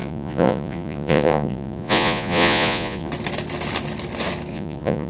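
Handling noise close to the microphone: a few sharp knocks of tableware in the first second and a half, then about two seconds of rustling and crinkling.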